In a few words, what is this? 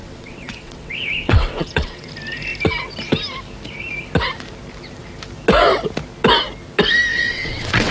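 cough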